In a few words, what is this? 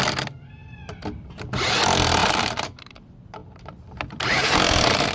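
impact wrench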